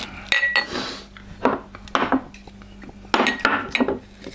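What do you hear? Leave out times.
A muddler pounding lime and sugar in a drinking glass, giving irregular knocks and clinks against the glass.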